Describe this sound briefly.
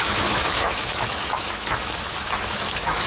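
Tomato sauce and spaghetti sizzling in a stainless steel frying pan as they are tossed, with short clicks of the utensil against the pan.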